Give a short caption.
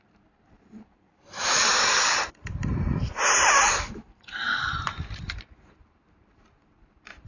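Plastic containers of mothballs and crushed naphthalene being handled: scattered short scrapes and clicks.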